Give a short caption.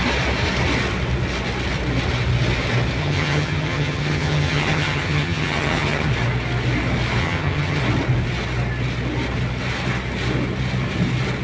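Car driving at highway speed through heavy rain, heard from inside the cabin: a steady low engine and road hum under a constant hiss of rain and tyre spray.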